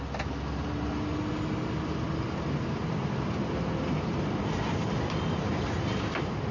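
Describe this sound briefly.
Scania plow truck's engine running steadily, heard from inside the cab while plowing snow: a low rumble with a steady hum over an even rush of road and plow noise. A few sharp clicks break through at irregular moments.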